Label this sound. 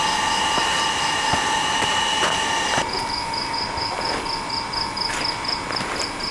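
insect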